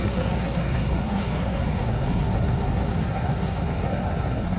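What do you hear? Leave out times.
John Deere 400 garden tractor engine running steadily as the tractor drives across the lawn.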